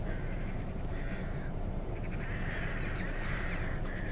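A flock of crows cawing, many calls overlapping and repeating, over a steady low rumble.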